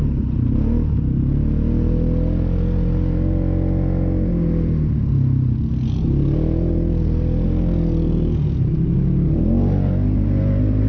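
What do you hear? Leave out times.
Polaris 570's single-cylinder engine running under way, its revs rising and falling again and again as the throttle is worked.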